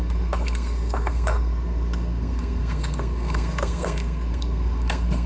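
Scattered light clicks and taps of fingers handling a plastic-and-metal scale model car, working at its hinged bonnet, over a steady low hum.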